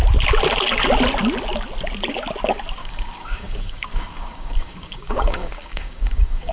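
A large hooked fish thrashing in shallow water, splashing and churning the surface in irregular bursts, the strongest about half a second in and again near the end.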